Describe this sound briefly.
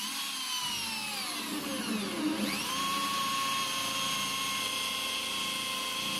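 Corded electric drill boring a hole through the bottom of a plastic tub. Its motor whine dips and rises as it bites, holds steady.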